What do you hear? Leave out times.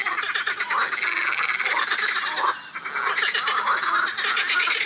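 A chorus of European water frogs croaking, many calls overlapping almost without pause.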